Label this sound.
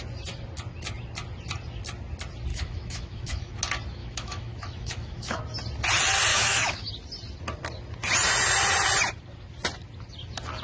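cordless drill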